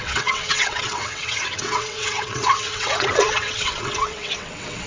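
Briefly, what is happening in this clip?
Electric rotisserie motor turning a whole bull carcass on a heavy steel spit: a steady low hum with intermittent clicks and rattles from the turning spit. Liquid splashes and drips as the meat is basted with a wet herb bundle dipped from a metal pot.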